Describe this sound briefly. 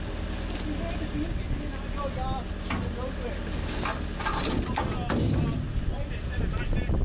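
Old plastic window frames clattering as they are thrown into a steel skip: a few sharp crashes.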